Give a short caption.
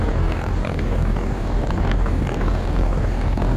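York Affinity Series 3S 3.5-ton central air-conditioner condensing unit running steadily: the condenser fan's rush of air over a steady low hum. It is heard very close, with the camera resting on the fan grille.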